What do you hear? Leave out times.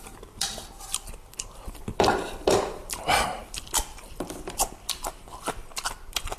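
Close-up eating sounds: chewing mouthfuls of rice mixed with soy-marinated crab, with a wooden spoon clicking and scraping against a plastic bowl as the last of the rice is scooped up.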